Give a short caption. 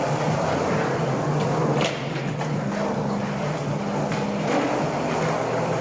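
Skateboard wheels rolling over rough concrete with a steady rumble, broken by a few sharp clacks of the board.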